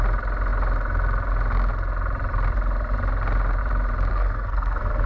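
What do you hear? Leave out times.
Engine of a motorized outrigger fishing boat (bangka) running steadily underway, loud and unchanging.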